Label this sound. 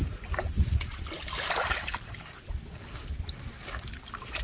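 water splashing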